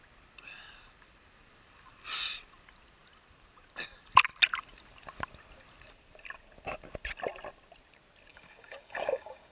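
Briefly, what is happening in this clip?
Water gurgling and sloshing around a GoPro carried while snorkeling.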